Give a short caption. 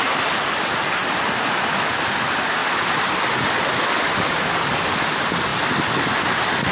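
Small waves breaking and washing up the beach in a steady hiss of surf.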